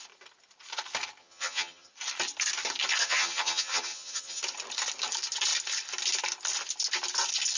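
A cardboard toy box being opened and pulled apart by hand. There are a few sharp clicks and scrapes at first, then dense crackling and rustling of cardboard and plastic from about two and a half seconds in, as the blaster is worked free of its packaging.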